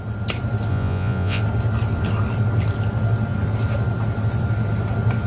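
Close-miked mouth sounds of a person chewing a large mouthful of food, faint wet squishes and a few small clicks and smacks over a steady low hum.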